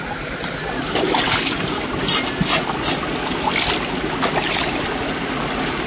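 Water splashing and short wet slaps, about a dozen in a cluster over a few seconds, as a large fish is handled on wet rock at the water's edge, over the steady trickle of a shallow stream.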